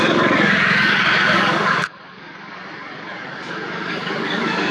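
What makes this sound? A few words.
vehicle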